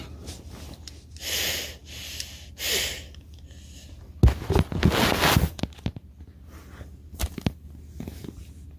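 Slime being squeezed and worked by hand close to the microphone: soft squishing rushes about one and a half and three seconds in, then a burst of crackling, popping clicks for about a second and a half in the middle, and a few more pops a little later.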